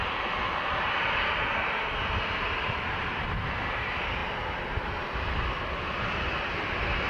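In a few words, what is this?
jet engine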